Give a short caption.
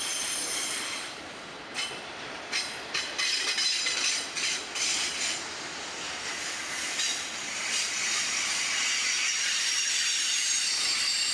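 Freight train's double-stack container well cars rolling through a curve, their wheel flanges squealing against the rail in several high, steady tones over the rumble and clatter of the wheels. The squeal drops out briefly a few times and comes back.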